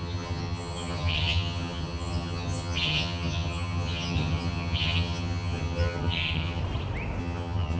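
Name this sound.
bird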